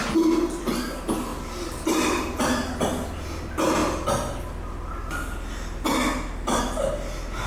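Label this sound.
man coughing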